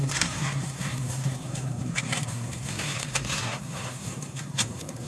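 Hands crushing and crumbling dry lumps of earth, with gritty, crunchy crackling and falling crumbs. A sharp crack sounds just after the start and again about four and a half seconds in as a lump snaps.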